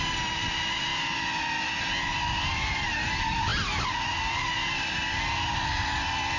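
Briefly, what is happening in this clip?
Motors and propellers of a CineLog35 ducted cinewhoop FPV drone, heard from on board: a steady high whine whose pitch wavers with the throttle.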